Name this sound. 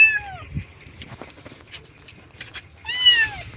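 kitten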